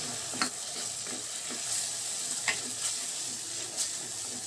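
Onion, tomato and green chilli frying in oil in an earthenware clay pot, making a steady sizzle, while a wooden spatula stirs and scrapes against the pot with a few light knocks.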